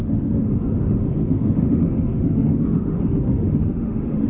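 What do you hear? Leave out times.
Cat D5K2 dozer's diesel engine running steadily under load.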